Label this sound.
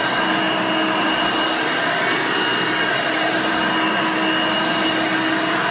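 vacuum cleaner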